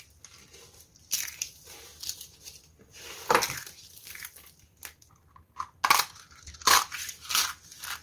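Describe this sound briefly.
Crunchy dry soap pieces, crushed soap-flower flakes and shavings, crumbled and rubbed between the fingers, giving irregular sharp crackles and crunches.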